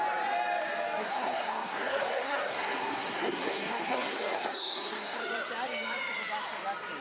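Many overlapping voices of spectators and coaches talking and calling out in a large hall. About four seconds in comes a short, high whistle blast from the referee.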